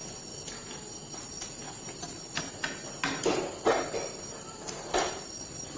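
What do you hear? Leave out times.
Crickets trilling steadily, with scattered clicks and soft knocks from spoons, bowls and food being handled.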